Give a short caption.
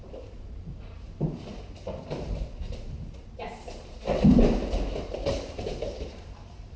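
A dog moving about on a carpeted floor, with scattered soft knocks from its feet and the bowl, and a quiet voice now and then.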